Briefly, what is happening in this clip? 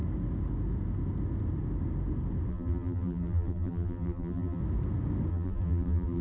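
Cabin noise of an Airbus A321neo climbing after take-off, heard from a window seat over the wing: a steady low rumble of the jet engines and rushing air, with a faint steady whine above it.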